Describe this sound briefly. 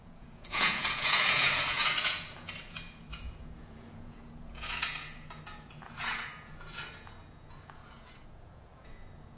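A metal bowl scraped and handled on a tiled floor.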